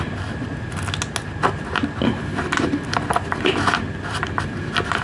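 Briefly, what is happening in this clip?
Irregular crinkling, rustling and small sharp clicks of a clear plastic ink absorber housing and its felt pads being handled and worked into place.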